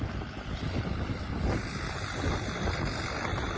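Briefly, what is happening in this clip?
John Deere 5210 tractor's three-cylinder diesel engine working under steady load as it pulls a 32-disc hydraulic harrow through stubble, with wind buffeting the microphone.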